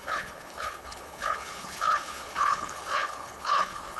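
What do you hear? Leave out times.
A crow-like bird calling.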